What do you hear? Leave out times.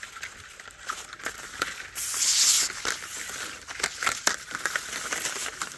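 A garden cart loaded with reels of dripline tubing being wheeled over gravel: crunching and rattling, with many small clicks and knocks from the load.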